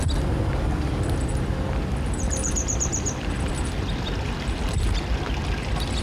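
Outdoor ambience: a steady rushing hiss with short high chirps scattered through it. Near the middle comes a rapid trill of about seven high notes, which is the loudest thing here.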